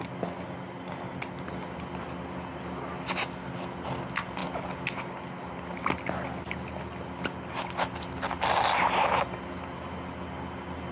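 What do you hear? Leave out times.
Mouth noises of a person eating ripe mango by hand: scattered wet smacks and clicks as the soft flesh is sucked and bitten off the peel and seed.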